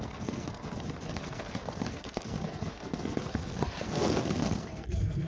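Aerial fireworks going off: a dense run of crackling pops and bangs that swells about three and a half seconds in, then cuts off about four and a half seconds in.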